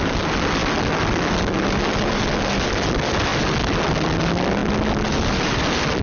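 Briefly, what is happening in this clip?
Snowmobile engine running under way, its pitch rising and falling again and again as the throttle is worked, with wind buffeting the microphone.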